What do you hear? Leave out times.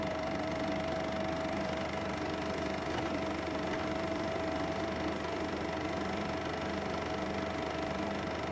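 Cine film projector running: a steady mechanical whirr with a constant high hum that does not change.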